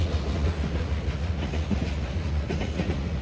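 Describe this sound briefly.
Freight train of container wagons rolling past: a steady, loud rumble and clatter of wheels on the rails, with brief high-pitched wheel squeals a few times.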